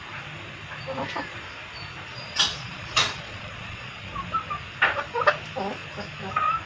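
Backyard chickens and roosters clucking in short calls as they feed, most of them in the second half. There are two sharp knocks about two and a half seconds in.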